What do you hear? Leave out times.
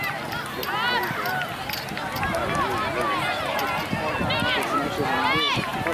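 Many overlapping voices of players and spectators shouting and calling across the field, in short rising-and-falling cries.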